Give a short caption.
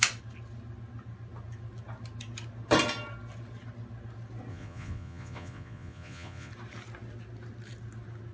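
Scuba gear being handled: about five scattered sharp clicks and clinks from buckles, clips and fittings on a buoyancy compensator, one with a short ring, over a steady low hum.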